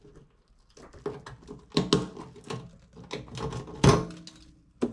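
Clunks, knocks and scraping of an old stainless kitchen-sink basket strainer being worked loose and pulled out of the drain opening from underneath the sink, with a louder thunk about four seconds in.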